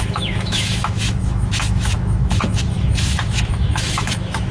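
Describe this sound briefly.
Fiberglass laminating roller being worked over a wet resin patch, giving irregular small clicks and ticks, over a low steady hum.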